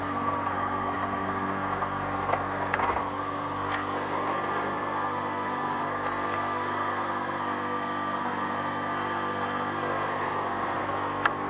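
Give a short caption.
Two-stroke Lawn-Boy push-mower engine running steadily while mowing grass, with a few sharp clicks over it.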